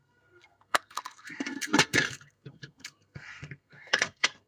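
A matchbox handled and matches struck against it to light a wood fire: a run of sharp clicks and short scrapes, loudest about two seconds in and again near the end.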